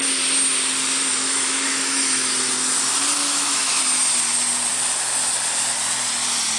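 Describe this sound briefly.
Methanol-fuelled Super Stock pulling tractor with a modified John Deere 6466 engine at full power under the load of the pulling sled.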